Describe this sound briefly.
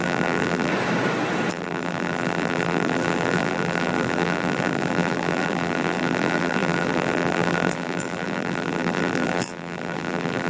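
Wire drawing machine running: a loud, steady mechanical noise with a steady high-pitched whine as its capstan drum turns and pulls wire through the die.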